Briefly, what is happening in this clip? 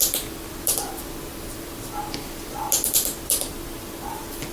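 Breadboard tactile push buttons being pressed, giving a series of sharp clicks.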